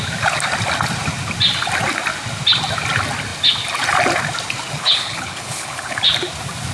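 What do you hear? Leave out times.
Shallow river water splashing and trickling as a long pole is pushed and worked along a stony riverbed.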